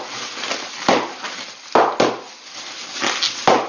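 Plastic bubble packing being popped by hand: five or so sharp pops at irregular intervals, with plastic crinkling between them.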